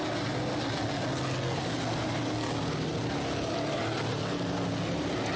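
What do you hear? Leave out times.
Pack of Sportsman dirt modified race cars running laps on a dirt oval: several engines at differing pitches layered into one steady drone.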